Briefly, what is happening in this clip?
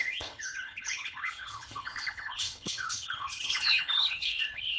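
White-rumped shama singing: a string of varied whistled phrases mixed with harsh clicking notes.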